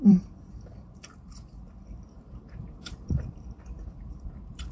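Close-up chewing of soft chili cheese fries, with faint wet mouth clicks and smacks, opening with a short falling "mmm" of enjoyment. A dull thump a little over three seconds in.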